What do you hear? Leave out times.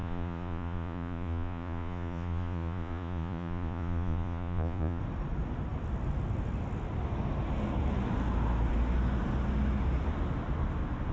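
Road traffic.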